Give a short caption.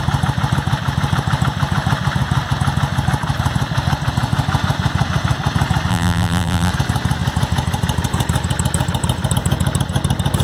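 Yamaha V Star 650 Custom's air-cooled V-twin engine idling steadily.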